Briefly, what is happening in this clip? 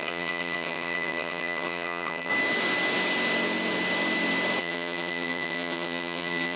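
Grinding ball production line machinery running steadily.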